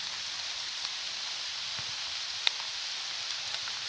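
Heavy rain falling steadily on forest foliage, an even hiss, with one sharp tick about two and a half seconds in.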